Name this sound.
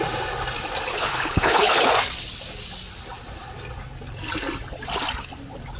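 waves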